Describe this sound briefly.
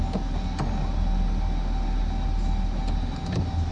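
Power seat motor running as the passenger seat is driven forward and up. The low idle of the Jeep Grand Cherokee's 3.6-litre V6 sits underneath, and a few faint clicks come from the seat mechanism.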